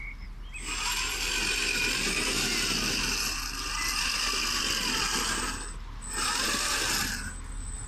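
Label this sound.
RC truck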